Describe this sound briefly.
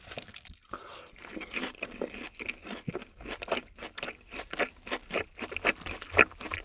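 Close-miked eating: chewing and crisp crunching of fried chicken, many irregular crackles.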